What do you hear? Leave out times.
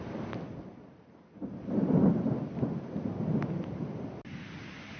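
Thunderstorm.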